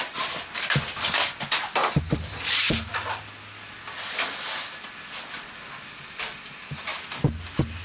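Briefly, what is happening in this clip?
Plastic strawberry punnets handled and set down on a bench weighing scale.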